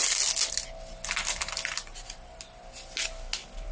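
Clear plastic zip bag crinkling as small plastic trays are handled out of it, then a handful of separate light clicks and taps of hard plastic.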